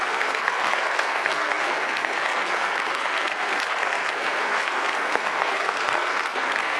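Congregation applauding, a steady round of many hands clapping that holds at an even level throughout.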